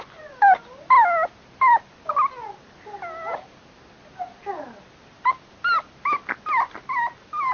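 A group of corgis yipping and whining as they play together. Short, high calls come about two a second and bend up and down in pitch.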